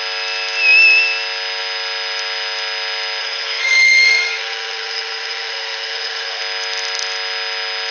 Utena, Lithuania, traffic as electromagnetic field
electromagnetic antenna near the street. cars passing by...